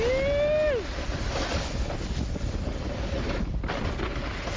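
Wind rushing over an action camera's microphone while snowboarding fast downhill, a steady heavy buffeting. Near the start a short high voice call rises, holds and drops away.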